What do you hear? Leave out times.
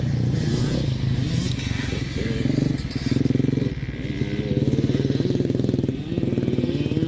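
Several motocross bikes' engines running on a dirt track, the pitch rising and falling as riders open and close the throttle.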